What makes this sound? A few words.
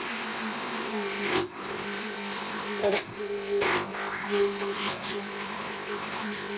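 combat robot weapon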